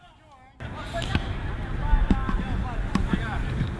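Live pitch sound of a small-sided football match: a few sharp thuds of the ball being kicked and bouncing, over faint shouts from players. It starts about a second in, after a brief near-silence.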